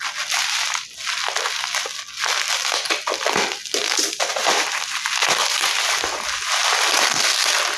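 Plastic bubble wrap crinkling and rustling as hands handle and unwrap a parcel, with many small crackles.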